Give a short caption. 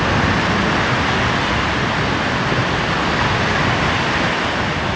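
Surf breaking on a sandy shore.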